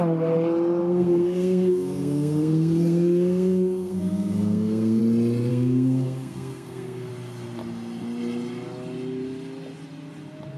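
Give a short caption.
McLaren Sports Series sports car's twin-turbocharged 3.8-litre V8 accelerating hard, its pitch climbing and dropping back several times as with gear changes.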